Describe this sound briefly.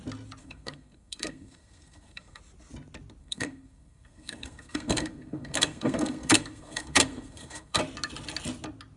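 Abloy key-cutting machine for DiskLock keys being worked by hand: sharp metallic clicks from its levers and indexing mechanism.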